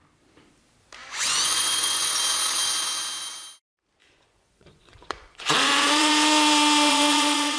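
Cordless drill boring into a soft old clamp-brick wall. It runs twice, for two to three seconds each time, and each run spins up quickly to a steady whine.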